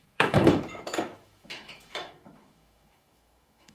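A heavy thunk about half a second in, followed by two lighter knocks, as casters are snugged down onto a steel welding cabinet with a cordless drill.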